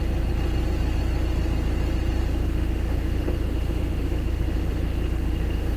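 2013 Ford Transit's turbo-diesel engine idling steadily, heard from inside the cab.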